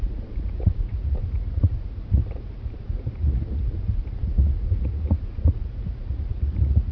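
Underwater sound picked up through a GoPro HD Hero2's waterproof housing: a low, muffled rumble with irregular dull knocks and thuds from water moving against the housing.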